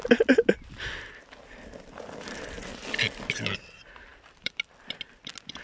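Footsteps crunching on gravel as a person walks away, with a cluster of short, louder crunches or knocks in the first second and scattered sharp clicks near the end.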